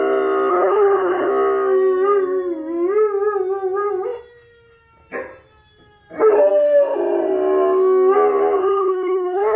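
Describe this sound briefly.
German Shepherd howling in long calls that glide and waver up and down, breaking into quicker yelping notes, in several bouts with short pauses between.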